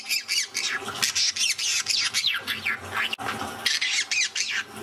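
Pet green-cheeked conure squawking, a rapid, unbroken run of short falling calls.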